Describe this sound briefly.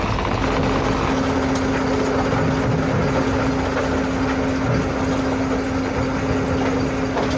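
Rock crusher at work: an engine running under a dense, irregular clatter and knocking of rock being crushed.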